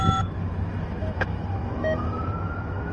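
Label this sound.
horn and siren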